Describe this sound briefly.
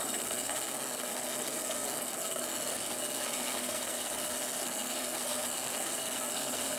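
Electric-motor-driven high-pressure water pump unit running steadily, a constant mechanical drone with a high hiss over it.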